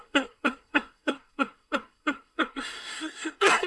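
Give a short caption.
A person sobbing hard.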